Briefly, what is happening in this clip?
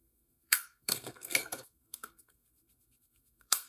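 Plastic makeup compacts and cases clicking open and shut, with a makeup brush tapping and scratching in them close to the microphone. The clicks and taps come in small clusters with short gaps between.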